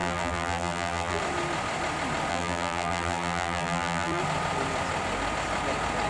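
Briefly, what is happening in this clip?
Unimog truck engine running steadily at low revs as the truck crawls up a muddy off-road trial track.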